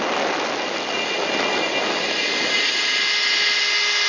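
X-Carve CNC router's spindle running with its 1/8-inch bit cutting into a yew plank: a steady whirring whine. A lower steady hum joins about three seconds in.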